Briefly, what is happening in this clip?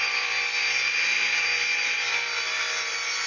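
Table saw starting up.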